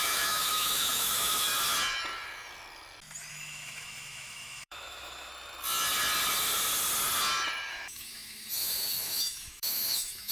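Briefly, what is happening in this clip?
Handheld circular saw making a series of half-inch-deep cuts across a wooden beam to clear out a notch. There are two long cuts.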